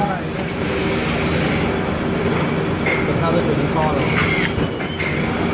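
Steady drone and hum of factory machinery on an assembly floor, with a few short sharp clicks about two and five seconds in.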